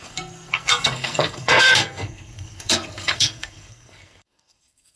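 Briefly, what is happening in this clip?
The round metal door of a barrel wood stove is swung shut with a few loud clanks.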